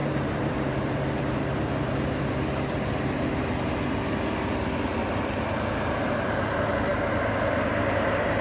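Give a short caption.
Vintage self-propelled combine harvesters running steadily while cutting and threshing.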